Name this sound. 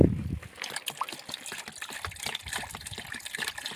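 water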